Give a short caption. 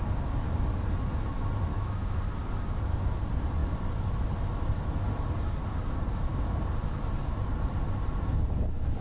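Road and engine noise inside a van's cabin at highway speed.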